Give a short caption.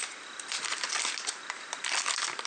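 Plastic shrink wrap crinkling and tearing as it is pulled off a pack of skateboard wheels by hand.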